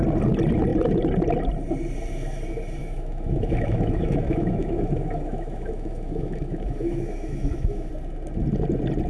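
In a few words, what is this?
water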